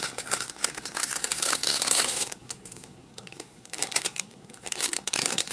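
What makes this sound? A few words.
chip bag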